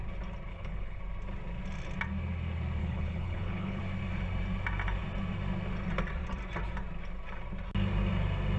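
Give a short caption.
Polaris RZR 4 side-by-side driving on a dirt trail, heard from inside the open cab: a steady low engine drone with scattered clicks and rattles.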